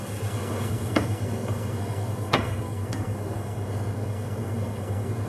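Spatula stirring fresh molokhia leaves in a metal cooking pot, with two sharp knocks against the pot, about a second and about two and a half seconds in, over a steady low hum.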